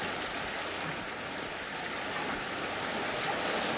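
Steady wash of sea surf on a shore, a soft and even rushing bed of noise.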